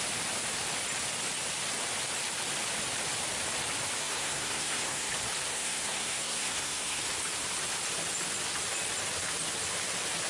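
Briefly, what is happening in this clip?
Heavy hail falling with rain.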